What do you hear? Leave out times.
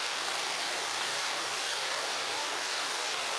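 Rushing white water of a rocky river cascade: a steady, even hiss with no breaks.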